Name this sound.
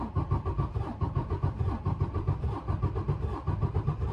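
diesel engine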